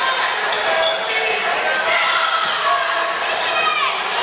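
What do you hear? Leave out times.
Basketball bouncing on a gymnasium's hardwood floor during live play, over continuous voices from players and the crowd in the gym.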